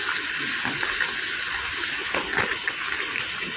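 Steady sizzling hiss from a tin of food heating on a small camp stove, with a few small clicks and taps of handling.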